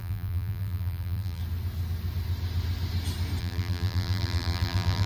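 Two GE C44-9W-type diesel-electric locomotives approaching at the head of a freight train, their engines a steady low rumble that slowly grows louder as they near.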